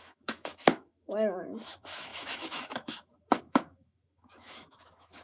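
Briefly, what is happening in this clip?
Kit packaging and parts being handled by hand.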